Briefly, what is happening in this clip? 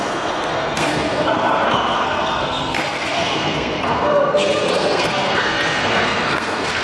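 Badminton rally.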